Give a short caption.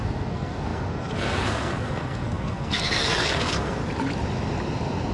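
A hooked king salmon splashing at the surface of shallow river water in three short bursts.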